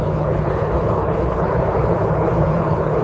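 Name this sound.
jet engine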